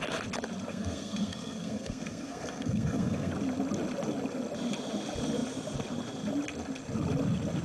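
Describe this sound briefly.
Muffled underwater sound heard through a camera housing: a scuba diver's exhaled bubbles gurgling in irregular surges.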